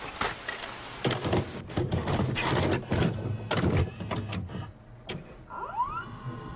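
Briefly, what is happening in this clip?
A VCR loading and playing a VHS tape.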